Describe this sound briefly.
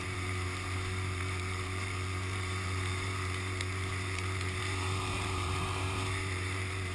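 Small outboard motor running steadily as it pushes an inflatable dinghy across the water.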